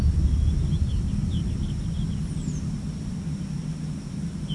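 Low rumble of wind on the camera microphone, with a quick run of faint bird chirps in the middle and a thin, steady high insect whine.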